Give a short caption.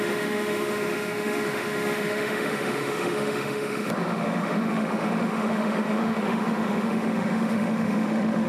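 Small outboard motor on a rowboat running steadily.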